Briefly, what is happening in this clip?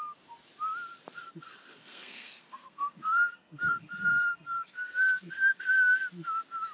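A person whistling a tune: a string of short held notes that climb gradually higher in pitch, with a few brief knocks and dull thumps of handling.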